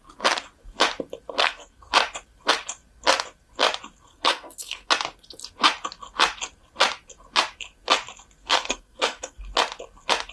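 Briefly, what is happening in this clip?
Salted herring roe (kazunoko) being chewed.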